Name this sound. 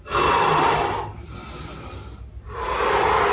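breathing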